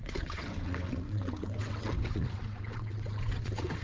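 A hooked red drum thrashing and splashing at the water's surface beside a landing net, with repeated clicks and knocks from the fishing rod and reel being handled close by, over a low steady hum.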